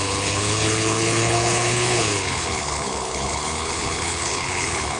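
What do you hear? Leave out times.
A small engine running.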